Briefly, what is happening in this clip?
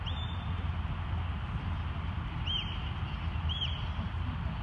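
Herding whistle commands blown to a border collie working sheep.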